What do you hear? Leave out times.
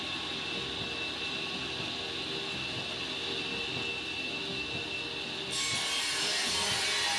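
Tractor-PTO-driven SECA circular saw cutting planks.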